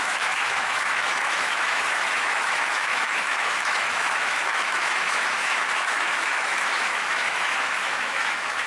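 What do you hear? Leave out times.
A large auditorium audience giving a standing ovation: sustained, dense applause.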